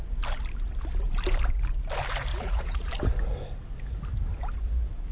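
Lake water splashing and lapping at the waterline right against the microphone, in several irregular splashes with the strongest about two seconds in, over a steady low rumble.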